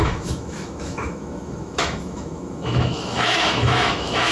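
Corded electric drill driving a wood screw into a caster bracket: a few light clicks, then from about three seconds in short loud bursts of scraping and rubbing as the bit works the screw, with a sharp knock near the end. The drill is at an awkward angle and the screw is not driving in cleanly.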